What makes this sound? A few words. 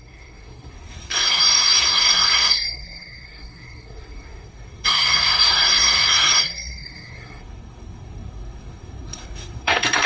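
telephone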